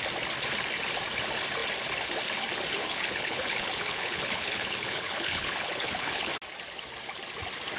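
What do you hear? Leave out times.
Small mountain stream trickling and splashing over rocks in a shallow stony bed, a steady rushing flow.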